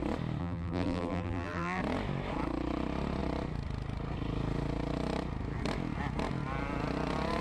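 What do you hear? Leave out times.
A KTM 525 SX four-stroke single-cylinder motocross engine, heard from the rider's helmet camera, revving up and down repeatedly as it is ridden hard, rising and falling in pitch over and over. Wind buffeting and clattering knocks from the bike over rough ground run through it.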